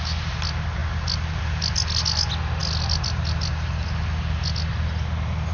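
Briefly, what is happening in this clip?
John Deere 3050 tractor running a trailed forage harvester on grass silage, a steady low engine drone.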